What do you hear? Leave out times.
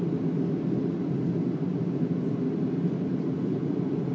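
Steady low cabin roar of a Boeing 737-800 on descent, its CFM56 engines and the airflow heard from a window seat over the wing.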